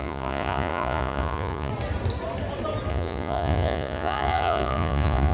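Thuds of a futsal ball being kicked and bouncing on a wooden sports-hall floor, with children's feet running. Voices call out across the large hall, loudest near the end.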